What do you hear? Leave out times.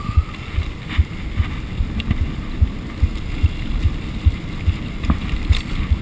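Mountain bike rolling down a dirt singletrack: rumbling tyre noise and wind.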